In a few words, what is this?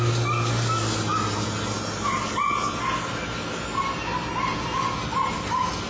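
puppy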